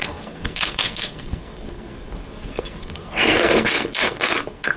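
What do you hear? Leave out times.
Close-miked wet chewing and mouth clicks as cooked snow crab is eaten.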